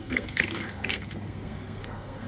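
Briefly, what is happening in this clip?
Irregular light clicks and rustles of collapsible silicone pet bowls being handled, knocking against each other and their hanging clip, over a low steady hum.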